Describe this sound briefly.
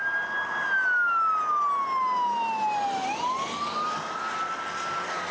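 Police car siren wailing.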